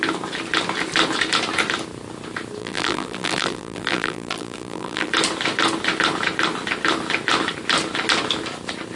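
Lego vacuum engine turned over by hand, its plastic parts clicking and clacking with each turn. The clicks come unevenly at first, then about three a second and more evenly in the second half.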